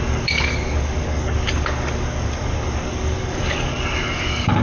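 Scattered light clicks and clinks of small metal tools and parts being handled on a workbench, with a dull knock near the end.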